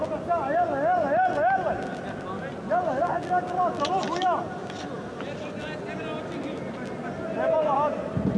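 Men's voices shouting in a football stadium in short repeated calls, over a steady stadium hum, with a low rumble coming in near the end.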